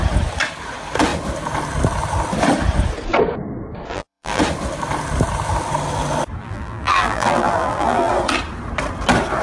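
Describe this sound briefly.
Skateboard wheels rolling on hard pavement, broken by about a dozen sharp cracks and clacks of the board striking the ground.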